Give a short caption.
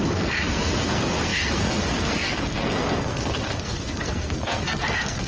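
A house fire's steady low rumble and crackle.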